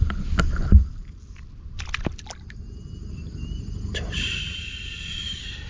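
Knocks and a splash at the start as a small fish is let go into shallow water, then the water settles. A high, chirring call runs for about a second and a half in the second half.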